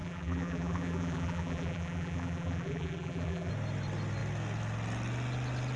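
Engine of a lifted mud-bogging pickup truck on oversized tyres, running loud and steady as it drives through mud, revving slightly higher about four and a half seconds in.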